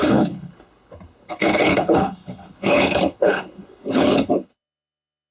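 Scissors cutting through folded spandex fabric: four short cutting strokes about a second apart.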